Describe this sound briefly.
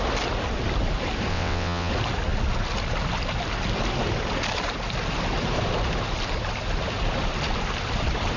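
Motor boat under way: a steady engine rumble mixed with the rush of water and wind.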